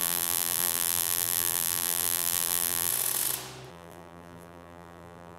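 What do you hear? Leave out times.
Wire-feed welder arc running steadily as a weld bead is laid joining the eye back onto a hydraulic cylinder rod.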